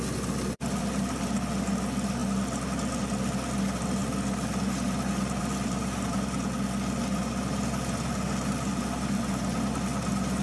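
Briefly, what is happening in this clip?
Tractor engine running steadily under load, driving a tractor-mounted rotary ditcher cutting a ditch in a paddy field.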